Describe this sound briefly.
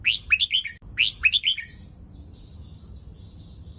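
Red-whiskered bulbul singing.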